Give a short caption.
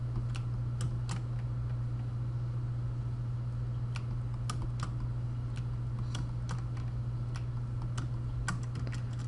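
Irregular clicking of a computer mouse and keyboard as polygons are drawn on a 3D mesh, some clicks coming in quick clusters. A steady low hum runs underneath.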